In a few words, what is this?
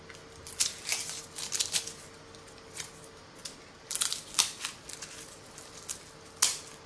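garlic peeling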